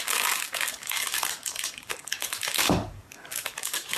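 Small clear plastic packet crinkling as it is twisted and pulled open by hand, in quick irregular crackles, with one louder thump a little under three seconds in.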